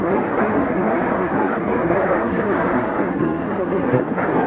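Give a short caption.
Steady rush of wind buffeting a helmet-mounted camera's microphone while riding fast down a groomed ski slope.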